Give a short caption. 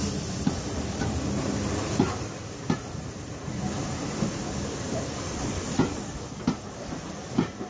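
Ex-Southern Railway 4-6-2 steam locomotive 34027 drifting into a station.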